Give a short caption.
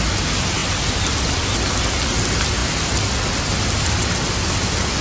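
Steady rain falling.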